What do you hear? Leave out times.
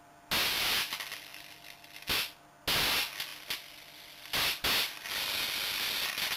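High-voltage arcing from a rig of microwave-oven transformers as a probe is held against the internals of a waterlogged photocopier.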